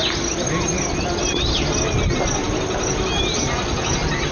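Outdoor insect chorus: a steady high-pitched buzz, with a few short chirps over it and one faint knock about one and a half seconds in.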